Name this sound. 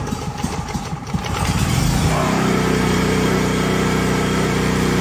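generator engine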